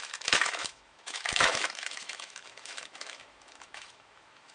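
Foil trading-card booster pack wrapper crinkling as gloved hands tear it open and handle it: a few loud crinkling bursts in the first two seconds, then softer rustles that die away.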